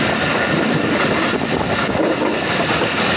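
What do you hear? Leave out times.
Passenger train running along the track, heard from an open coach doorway: a steady, loud rolling noise of steel wheels on the rails, with scattered clicks from the track.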